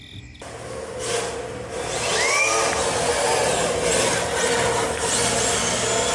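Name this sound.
RC car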